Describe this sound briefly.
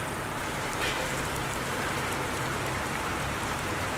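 Light rain falling on a wet paved street: a steady, even hiss with a few faint scattered drip ticks.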